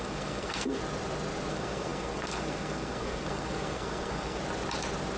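A few faint, sharp clicks of a computer mouse as the receiver is retuned, the loudest about half a second in, over a faint steady room hum.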